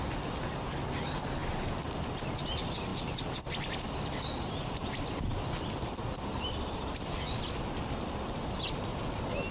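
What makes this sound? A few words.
sparrow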